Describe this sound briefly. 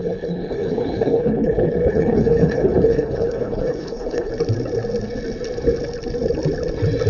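Underwater sound picked up by the camera while diving: a steady, muffled rush of water with some low swells and hiss.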